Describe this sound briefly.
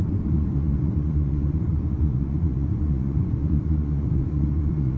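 Steady low roar inside the cabin of a Boeing 767-300 airliner climbing out after takeoff: the twin turbofan engines and the airflow over the fuselage, heard from a window seat beside the wing.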